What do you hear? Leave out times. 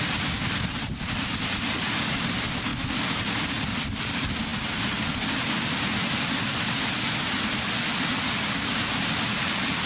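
Heavy tropical-storm rain pouring down steadily on trees and ground, a loud, even hiss.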